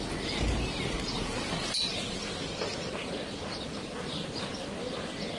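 Steady rush of muddy floodwater running over a flooded path, with small birds chirping. A dull bump comes near the start, and a sharp click, the loudest sound, about one and a half seconds in.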